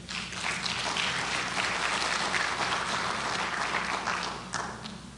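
Audience applauding: many hands clapping together, starting right away and dying out near the end.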